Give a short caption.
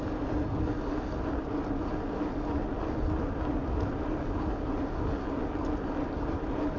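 Bicycle rolling along an asphalt road: steady tyre hum and wind on the microphone.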